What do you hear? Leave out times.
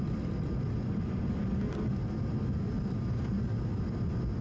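Cabin noise inside an Airbus A220-100 rolling on the ground after landing: a steady, loud rumble of its Pratt & Whitney PW1500G geared turbofans at low thrust mixed with wheel and airflow noise, with a faint steady whine on top.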